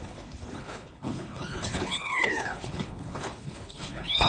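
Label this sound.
kitten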